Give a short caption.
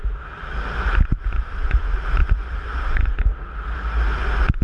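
Downhill mountain bike ridden fast over a dry dirt trail, heard from a helmet-mounted camera. Wind buffets the microphone and tyres roll on dirt, with a constant rattle of sharp clicks and knocks from the bike and chain over the bumps.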